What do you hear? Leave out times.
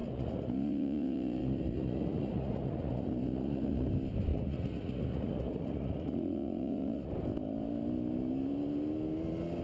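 Dirt bike engine under way, its pitch climbing in several long rising pulls and holding steady in between as the rider works the throttle through the gears. Heavy wind and rumble on the onboard camera run underneath.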